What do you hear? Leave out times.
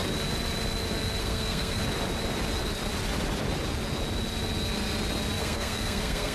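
3DR Solo quadcopter's electric motors and propellers whining steadily in flight, heard from the GoPro mounted on the drone, with wind rushing over the microphone.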